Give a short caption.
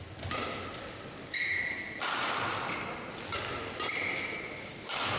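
Badminton rally.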